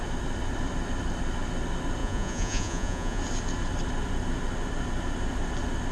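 Two room air conditioners running: a steady hum and rush of air with a slight regular throb.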